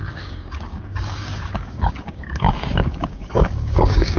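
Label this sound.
pig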